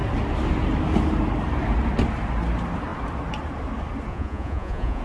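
Urban street ambience: a steady low rumble of road traffic with a general hiss of the street, and a couple of faint clicks partway through.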